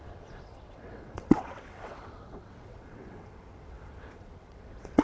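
Two balls of fishing groundbait plopping into the canal water, the first about a second in and a sharper one near the end, as the swim is baited beside the reeds.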